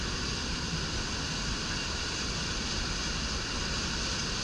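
Steady roar of the Bridal Veil Falls' water crashing onto the rocks right beside the walkway, with spray splashing over the wooden steps.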